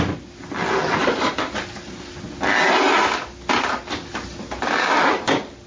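Hard plastic knocking and working as a Gamma Seal lid's ring is forced down onto the rim of a 5-gallon plastic paint bucket, with a sharp knock just after the start and another near the end, and longer noisy stretches between.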